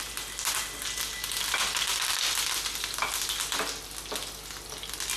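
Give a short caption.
Curry leaves and cumin seeds crackling and sizzling in hot oil in a nonstick pan as a spatula stirs them.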